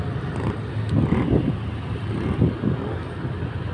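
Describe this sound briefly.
Motorcycle being ridden slowly through traffic: a steady low engine hum under road and traffic noise.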